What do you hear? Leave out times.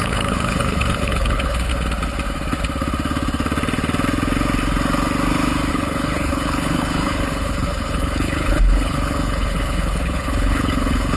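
Honda XR650R's big single-cylinder four-stroke engine running under load as the dirt bike rides along a trail, heard from a helmet camera with wind noise.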